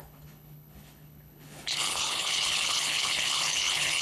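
Aerosol can of Equate shaving cream dispensing foam: a loud, steady hiss that starts suddenly about two seconds in and keeps going.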